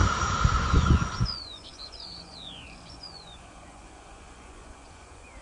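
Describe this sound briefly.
Running noise of a CRRC Bison electric locomotive fading away just after it has passed, with a few low thumps.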